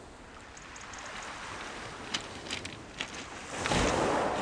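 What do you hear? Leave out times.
Small waves breaking and washing back over a shingle beach, with wind buffeting the microphone.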